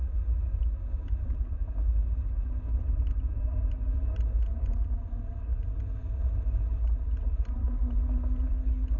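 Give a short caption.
A vehicle driving over a dirt track: a steady, loud low rumble from travel and wind, with a faint engine note rising and falling as it speeds up and slows.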